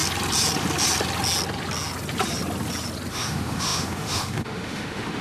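A freshly caught salmon thrashing in a boat's fish box, splashing in quick, even beats about twice a second that weaken after a couple of seconds and stop about two-thirds of the way in.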